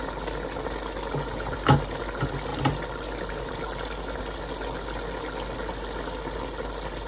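Beef pieces simmering in a steel stockpot: a steady bubbling hiss. A light knock comes about two seconds in, and a smaller one about a second later.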